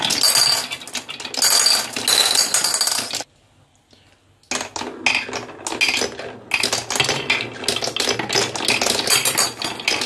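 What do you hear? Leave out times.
Glass marbles rolling and rattling along the wooden tracks of a HABA marble run, with many sharp clinks as they hit joints, rails and the drop holes.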